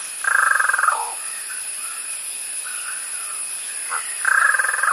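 Two short rattling animal calls, about four seconds apart, with a few fainter calls between them, over a faint steady high hiss.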